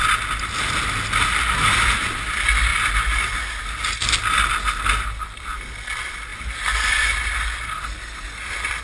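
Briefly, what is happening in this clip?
Rushing hiss of sliding down a groomed ski slope: the snow scraping under the rider and the air rushing past a helmet-mounted action camera.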